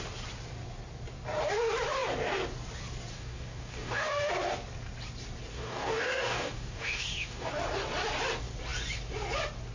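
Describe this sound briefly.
Zipper on a fabric reflector's slipcover being run along its edge in several uneven strokes.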